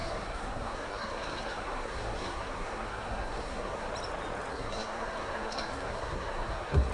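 Outdoor ambience: a steady rushing hiss with a rumble of wind on the microphone, and small birds chirping now and then. A single dull thump near the end.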